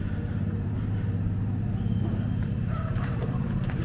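A vehicle engine running steadily with a low, even hum.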